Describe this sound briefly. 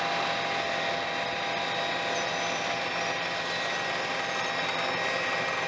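Vögele Super 1800-3i tracked asphalt paver at work, crawling forward on its crawler tracks: a steady diesel-and-hydraulic drone with several held whining tones.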